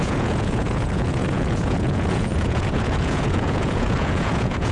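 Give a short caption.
Wind buffeting the microphone of a moving motorcycle, a loud, steady rush with mixed-in riding noise.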